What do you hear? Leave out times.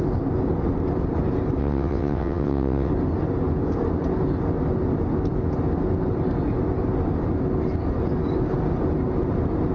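Steady cabin noise inside an Airbus A320 in flight on its descent for landing: an even rush of engine and airflow noise with a steady hum running through it.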